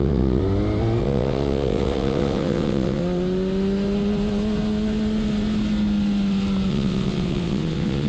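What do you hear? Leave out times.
Kawasaki ZX-6R 636 inline-four engine with a Carbox racing exhaust. Its revs fall to a steady idle.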